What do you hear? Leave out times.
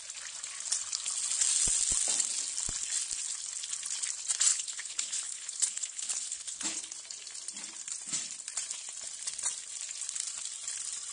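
Duck eggs frying in hot oil in a wok. Scattered pops from the oil come first.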